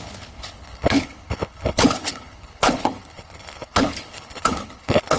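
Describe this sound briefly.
A blade chopping into wood.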